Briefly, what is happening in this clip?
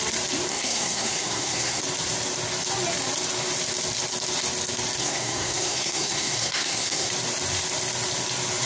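Chopped garlic sizzling and crackling in hot oil in a frying pan as it is stirred with a spatula, with an occasional sharp click.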